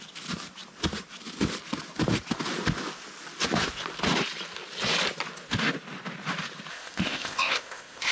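Booted footsteps crunching in snow as a hiker climbs a steep trail, an uneven series of sharp crunches about one or two a second.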